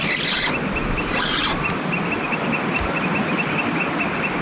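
An insect chirping steadily in a fast, even series of short high pips, over quiet outdoor hiss. A few brief rustling noises in the first couple of seconds.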